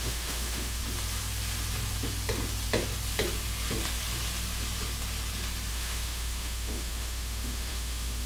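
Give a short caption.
Ground pork with onions and garlic sizzling in a hot wok while a wooden spatula stirs and scrapes it.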